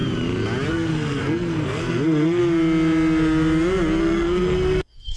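Two-stroke motorcycle engine revving hard under way, its pitch dipping and climbing several times with the throttle and gear changes, then holding high. It cuts off suddenly about four and a half seconds in, followed by a brief whoosh.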